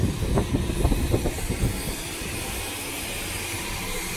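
Northern Class 150 diesel multiple unit pulling away, a low rumble with rapid clattering for the first second and a half, then fading under a steady hiss.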